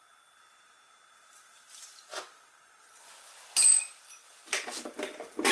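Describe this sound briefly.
Small metal burner parts and tools clinking and clattering as they are handled and picked through.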